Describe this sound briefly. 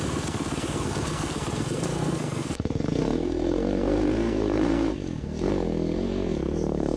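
Motorcycle engines revving, their pitch climbing and falling again and again.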